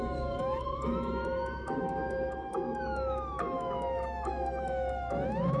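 Siren wailing, rising, falling slowly and rising again, over steady tones, a low hum and a regular ticking beat.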